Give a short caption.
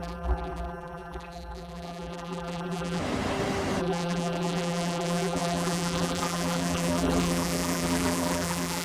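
Road traffic noise.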